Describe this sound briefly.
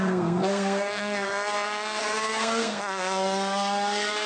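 Škoda Fabia FR16 hill-climb race car engine revving hard under full throttle. The pitch climbs again and again and drops sharply at each gear change or lift for a bend.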